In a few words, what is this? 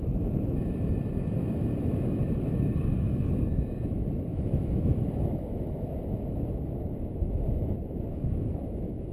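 wind noise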